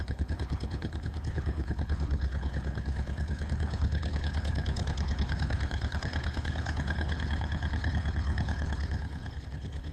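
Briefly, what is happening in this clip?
1956 John Deere 420W tractor's two-cylinder engine running with a fast, even firing beat as the tractor is driven.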